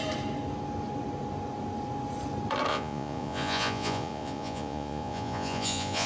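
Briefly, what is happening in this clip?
Metal clanks and knocks as the cast-iron manifold is worked loose from the studs of a Ford GPW's four-cylinder flathead engine and lifted off. There are scattered single knocks.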